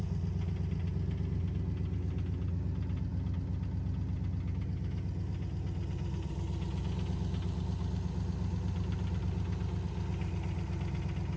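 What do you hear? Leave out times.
1964 Studebaker Avanti's V8 engine idling steadily.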